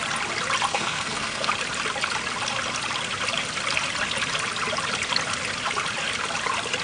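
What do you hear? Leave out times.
Steady trickling of running water, a dense fine babble that neither breaks nor changes.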